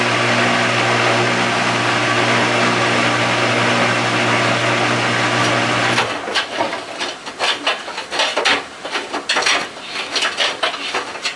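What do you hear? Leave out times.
Miele Touchtronic W3033 front-loading washer tumbling a delicate load in water: a steady motor hum with sloshing.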